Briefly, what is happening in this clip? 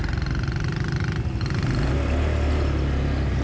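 Small 200cc ATV engine running as the quad rides on, heard close up from the onboard camera: a steady low engine drone that swells a little and eases off again, with other ATV engines faintly behind it.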